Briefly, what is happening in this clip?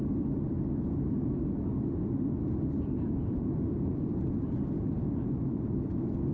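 Boeing 737 MAX 8 cabin noise heard from a window seat in flight: the steady, loud roar of the CFM LEAP-1B engines and rushing airflow, deep and unchanging throughout.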